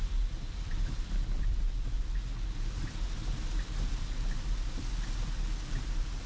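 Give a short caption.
Steady low rumble inside a car's cabin while driving in heavy rain: tyres on the wet road and rain on the car, with a few faint ticks.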